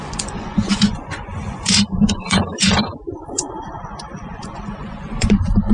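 Sharp clicks and light taps of small plastic model-kit parts and hobby tools being handled and set down on a cutting mat. A few come in quick succession one and a half to two and a half seconds in, and a few more near the end.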